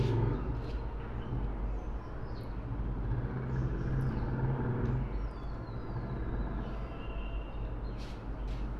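Steady low background hum that eases off about five and a half seconds in, with faint high chirps and a few light clicks.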